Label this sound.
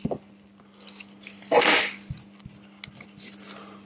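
small motor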